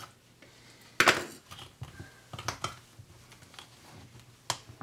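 Thin tin-can lid, punched open around the rim with a hole punch, being pried and bent back by gloved hands: scattered metal clicks, creaks and scrapes, the loudest about a second in.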